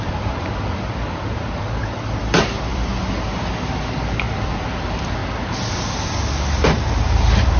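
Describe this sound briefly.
Metal spatula and knife clinking and knocking against the steel plates of a commercial contact grill during toast-making, about ten sharp scattered clinks over a steady kitchen and street background.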